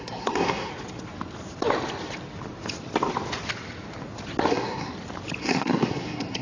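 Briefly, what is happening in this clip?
Tennis rally.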